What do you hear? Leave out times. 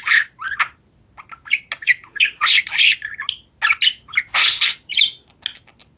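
Budgerigar chirping and chattering in short high bursts.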